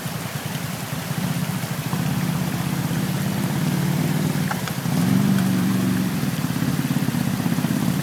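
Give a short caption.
ATV engine running and revving in surges, over the steady rush of river water.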